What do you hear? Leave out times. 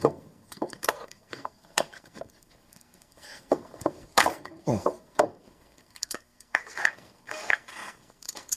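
Glued-on white plastic feed-horn cover of a satellite LNB being gripped with small Knipex Cobra pliers and twisted and pried off, giving irregular sharp plastic cracks and clicks with scraping and creaking between them.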